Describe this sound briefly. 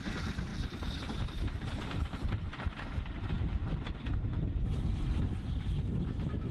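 Steam locomotive under steam passing close with its train of coaches, the exhaust chuffing and hissing over the wheels running on the rails.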